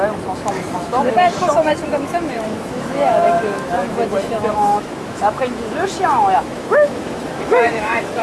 Brazil, Bahia, Ilha de Itaparica - Une brésilienne et cinq françaises sur l'île d'Itaparica.
Mercredi (Quarta-feira de cinzas), après-midi, bikini babes chant sur la plage.
March 2014